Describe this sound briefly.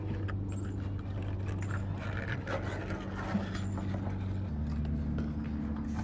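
A live sea urchin's spiny shell being cut open and its roe scraped out with a spoon: a run of sharp clicks, crunches and scrapes.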